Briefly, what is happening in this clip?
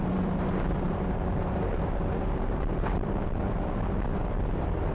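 Historic rally car's engine at full stage pace, heard from inside the cabin, loud and harsh. It holds a steady pitch, drops back when the driver lifts.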